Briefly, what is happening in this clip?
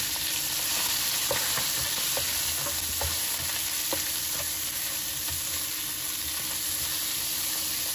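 Chicken pieces and minced garlic sizzling in hot oil in a nonstick wok, stirred and scraped with a spatula, with many scattered clicks of the spatula against the pan.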